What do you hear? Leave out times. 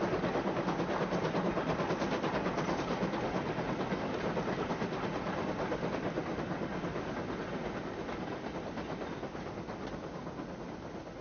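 Steam tank locomotive's whistle sounding for a lineside whistle board.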